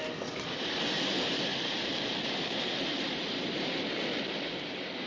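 Jet airliner engine noise: a loud, steady rush with a high whine on top.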